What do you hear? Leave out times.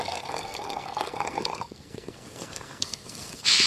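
Jetboil gas stove on a Primus canister: after some soft handling noise, the gas valve opens with a sudden steady hiss, a few sharp igniter clicks follow, and the burner lights with a low rushing roar under the hiss that burns steadily on.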